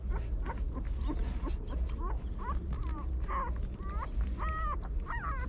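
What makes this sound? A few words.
puppy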